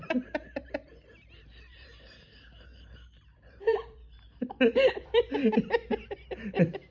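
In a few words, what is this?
laughter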